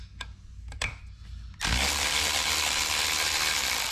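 Cordless power tool spinning out a T30 Torx bolt holding the oil cooler to the oil filter housing, running steadily for about two seconds after a few light clicks of the tool going onto the bolt.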